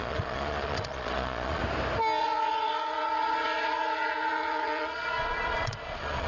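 Rail track-tamping machine running with a low rumble, then about one and a half seconds in its horn sounds one long blast of several tones together, held for about three seconds.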